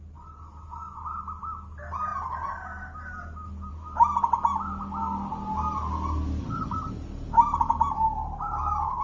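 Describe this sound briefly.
Zebra dove (perkutut) cooing.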